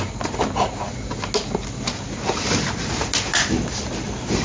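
Cardboard product box being opened and handled by hand: scattered light clicks and scrapes of the lid and flaps, with the sharpest pair of knocks about three and a half seconds in.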